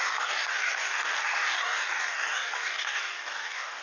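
Spectators clapping, a loud burst of applause that slowly fades toward the end.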